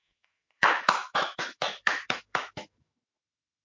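A person clapping his hands, about nine sharp claps at roughly four a second, starting about a second in and stopping before the three-second mark.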